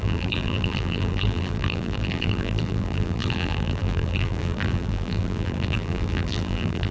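Scattered small clicks and ticks from hands handling shell-on seafood, picked up by a close microphone over a faint steady low hum.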